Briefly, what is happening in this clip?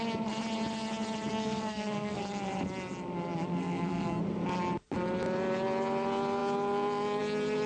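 Isuzu Stylus race car's four-cylinder engine running hard at racing speed.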